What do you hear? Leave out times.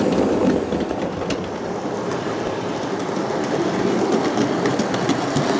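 Model trains running on a model railway layout: electric motor hum and wheels rattling over the track, with a fast run of fine clicks.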